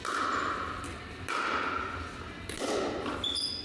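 Pickleball rally: three sharp pops of paddle on plastic ball, about a second and a quarter apart, each echoing in the hall. A short high squeak comes near the end.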